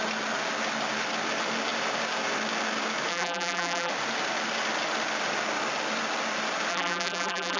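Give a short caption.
Cordless drill spinning the threaded drive rod of a home-built CNC router, driving the gantry along its angle-iron track through an anti-backlash nut in place of the stepper motors.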